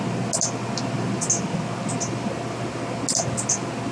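Computer mouse clicking in a quiet room: a few short, sharp clicks, some in quick pairs, about half a second in and again in a cluster past three seconds.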